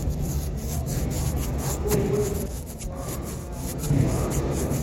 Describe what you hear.
Sound effects > Objects / House appliances
SPRTIndor-Samsung Galaxy Smartphone, MCU Billiards, Cue, Chalk Nicholas Judy TDC
Chalking a pool cue.
billiards, pool, Phone-recording, chalk, foley, cue